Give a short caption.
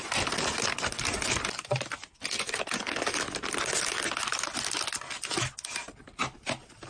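Clear plastic packaging bag crinkling and rustling as small packaged items are slid into it and handled.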